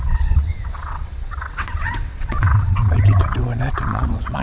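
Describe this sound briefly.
Several wild turkeys gobbling again and again in short rattling bursts, over a steady low rumble.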